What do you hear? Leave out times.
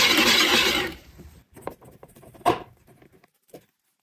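Wire whisk beating eggs and sugar in a plastic mixing bowl.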